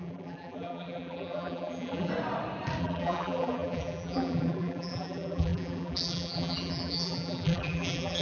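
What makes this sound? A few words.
basketball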